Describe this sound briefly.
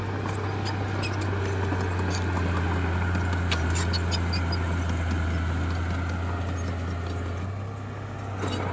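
Small crawler bulldozer's diesel engine running under load as it pushes dirt and rock, a steady low drone that dips briefly a few times, with short clanks over it.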